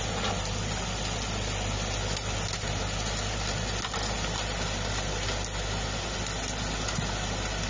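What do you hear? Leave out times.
Mini crawler excavator's diesel engine running steadily, with scattered knocks and cracks as the bucket tears into a beaver dam of packed sticks and mud.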